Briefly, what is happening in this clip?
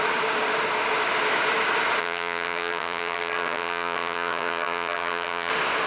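High-speed catamaran ferry's MTU diesel engines and Kamewa waterjets running under power as it pulls away.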